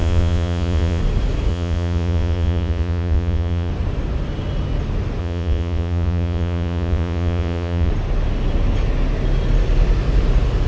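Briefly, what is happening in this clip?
Hong Kong double-decker tram running along its street track: a steady rumble from the motors and steel wheels on the rails, with road traffic around it. A faint high tone pulses steadily in the background.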